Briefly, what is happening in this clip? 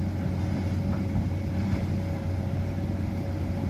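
Komatsu PC210 excavator's six-cylinder diesel engine running steadily under a very heavy load as the machine tracks through deep mud: a constant low drone with an even whine above it.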